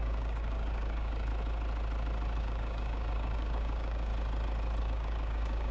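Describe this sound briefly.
Car engine idling steadily with a heavy low rumble, heard from inside the car.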